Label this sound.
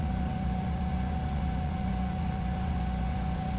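hammer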